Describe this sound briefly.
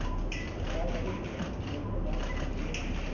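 Scattered short, sharp clicks over a faint murmur of voices in a room.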